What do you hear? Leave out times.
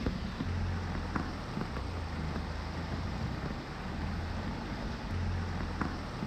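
Steady rain with wind gusting on the microphone in low rumbling stretches, a few faint raindrop ticks, over the rushing of a flood-swollen river.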